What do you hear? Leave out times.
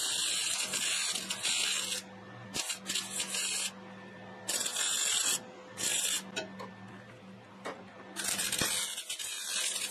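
MIG welder welding sheet steel, its arc crackling in bursts.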